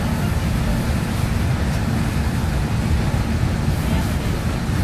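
Domestic cat purring steadily and loudly while being stroked, a low, rapidly pulsing rumble.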